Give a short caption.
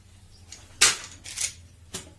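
Handling sounds on a desk: about five short, sharp clicks and knocks as small plastic items are picked up and put down.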